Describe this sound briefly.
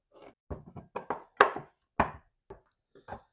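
Irregular thuds, knocks and clatter of household objects being handled and set down.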